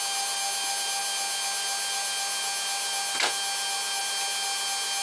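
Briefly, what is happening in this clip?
3D printer's stepper motors whining steadily as it runs its bed-probing routine.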